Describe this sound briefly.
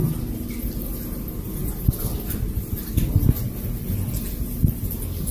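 Irregular, short, low thumps and knocks, a dozen or so spaced unevenly, over a faint steady hum of a small quiet room.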